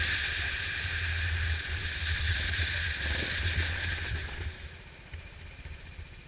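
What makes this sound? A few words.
go-kart engine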